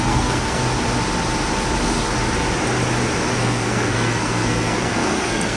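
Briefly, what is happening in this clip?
Steady background hum and even hiss, like a running fan or air conditioner.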